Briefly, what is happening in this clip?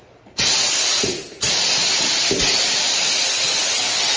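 Gravity-feed air spray gun hissing as it sprays clear coat.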